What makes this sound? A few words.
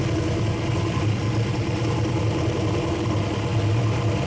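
car engine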